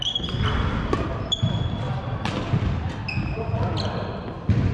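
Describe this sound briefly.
Badminton doubles rally on a wooden sports-hall floor: repeated sharp racket strikes on the shuttlecock and footfalls, with many short high squeaks of court shoes on the floor, in a large reverberant hall.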